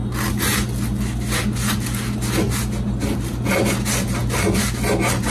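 Kitchen knife sawing back and forth through a grilled flour-tortilla quesadilla, the blade scraping on a bamboo cutting board in a quick run of strokes.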